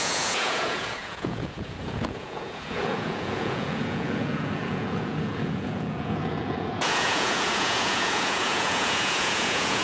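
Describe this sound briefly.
F-35B Lightning II jet engine running on a ship's flight deck. It is a steady jet roar with high, steady turbine whine tones through the first part, and the sound changes abruptly several times.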